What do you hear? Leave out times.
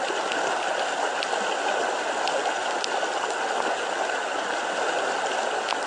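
Steady rush of flowing water, with a few faint ticks.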